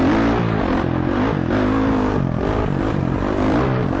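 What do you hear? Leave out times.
KTM 450 four-stroke single-cylinder dirt bike engine under way, revving up and down repeatedly with the throttle. Stones and dirt clatter and scrape underneath.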